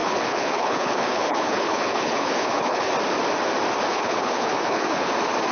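Steady, even rush of a small waterfall spilling down stepped rock ledges into a shallow creek.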